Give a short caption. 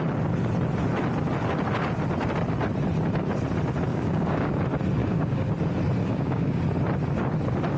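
Steady low rumble of noise with no breaks, like wind buffeting the microphone.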